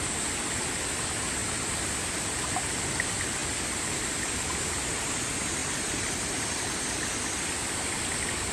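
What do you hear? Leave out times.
Mountain valley stream rushing steadily, a continuous even rush of water.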